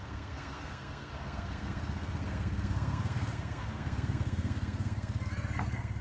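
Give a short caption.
A steady low engine-like rumble.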